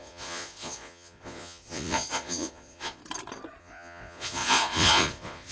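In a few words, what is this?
chain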